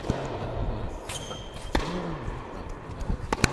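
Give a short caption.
A tennis rally on an indoor hard court.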